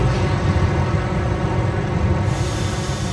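Steady low rumble of industrial machinery at a copper smelter, with a faint hum over it, slowly fading.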